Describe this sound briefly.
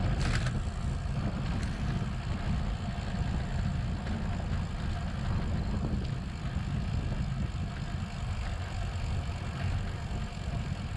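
Steady low wind rumble buffeting the microphone of a moving rider, loud enough to pass for a vehicle engine.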